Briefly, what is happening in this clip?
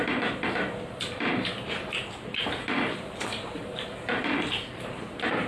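A person eating rice and curry by hand from a plate.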